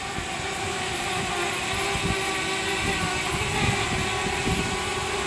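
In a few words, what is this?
drone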